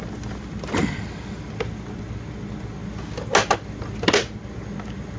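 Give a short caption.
Scattered sharp clicks and knocks of a small toy construction machine being handled while its wheels are cleaned, over a steady low hum.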